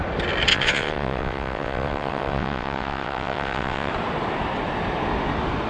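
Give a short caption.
Steady rush of ocean surf and wind on the microphone.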